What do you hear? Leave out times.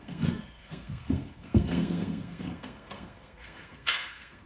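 Hand-painted ceramic tiles clinking and scraping as they are set down and shifted against each other on a bare floor.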